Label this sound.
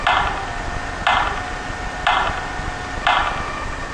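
clock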